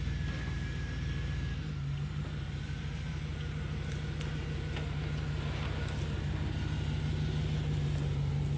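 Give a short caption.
A pickup truck's engine, just started, runs steadily at low speed as the truck is moved a short way.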